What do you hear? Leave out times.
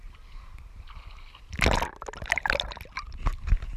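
Sea water sloshing and splashing against a camera held at the waterline.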